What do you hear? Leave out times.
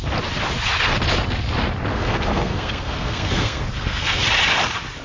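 Heavy wind buffeting on an action camera's microphone during a fast downhill ski run, with the hiss and scrape of skis on snow swelling in surges as the skier turns.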